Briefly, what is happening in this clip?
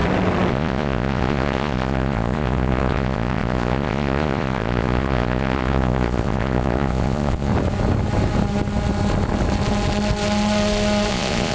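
Multirotor camera drone's propellers buzzing steadily, with rushing wind noise on the microphone.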